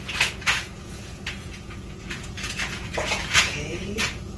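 Irregular sharp clicks and crinkles, about a dozen, loudest at the start, as baked pork hocks are handled and shifted on an aluminium-foil-lined tray.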